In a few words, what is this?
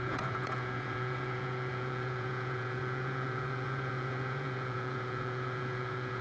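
outboard motor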